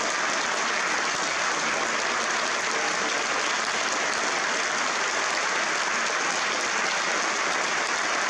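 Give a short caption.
Theatre audience applauding steadily, a dense, unbroken clapping.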